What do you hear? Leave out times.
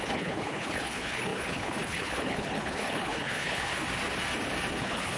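Steady wind noise buffeting the microphone, a loud, even rumble with no distinct engine note.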